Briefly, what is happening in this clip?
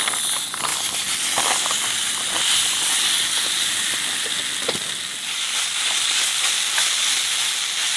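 Marinated chicken neck meat sizzling hard in a small square pan on a portable gas stove while it is stirred with a wooden spoon.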